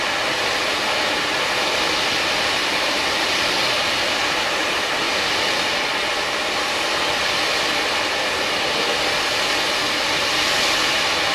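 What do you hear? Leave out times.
Steady hiss of rain falling.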